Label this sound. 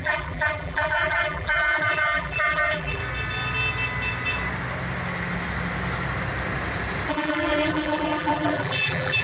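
tractor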